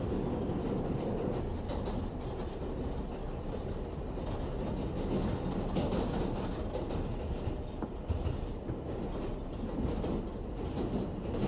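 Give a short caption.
New York City subway 7 train running between stations, heard from inside the car: a steady rumble with irregular clicks of the wheels over the rails, and a steady hum that fades in and out several times.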